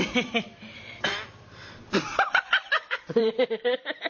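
People laughing: a man laughing at first, then a woman's laughter in quick repeated bursts over the last second or so.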